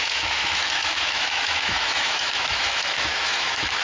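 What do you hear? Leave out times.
Märklin H0 model freight train running on its track: a steady whir from the electric locomotive's motor and the rolling of the wagons' wheels, with a stream of fine clicks over the rail joints.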